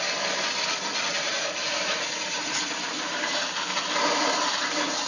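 Steady hiss of a Water Saber's pressurised water jet spraying inside a small residential boiler, washing carbon soot out of it, with one brief sharp click a little before the middle.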